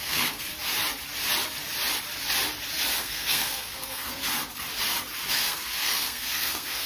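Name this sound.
sponge float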